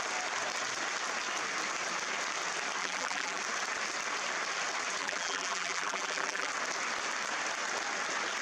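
Audience applauding steadily: dense, continuous clapping.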